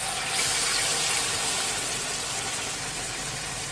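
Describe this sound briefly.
Milk poured into hot ghee in an aluminium karahi.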